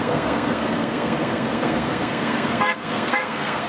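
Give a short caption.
Park tram pulling a train of open passenger cars, driving past with a steady running rumble and hum.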